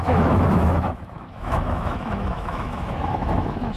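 Chevrolet sedan moving slowly across a gravel yard: engine running and tyres crunching on gravel. A loud rumble of wind on the microphone comes about half a second in.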